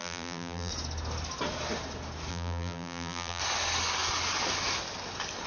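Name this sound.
rustling foliage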